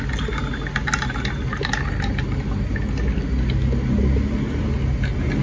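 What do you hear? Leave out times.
Grape juice poured in a thin stream from a jug into a glass over ice cubes: a steady splashing pour with a few faint ticks.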